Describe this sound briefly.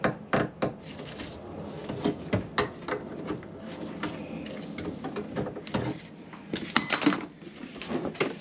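Water running and splashing in a kitchen sink whose drain is plugged with grease.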